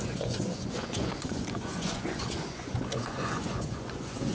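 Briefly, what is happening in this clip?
Boots of a line of people stepping and shuffling on a hard floor, a steady run of irregular clicks and scuffs, with low voices in the room.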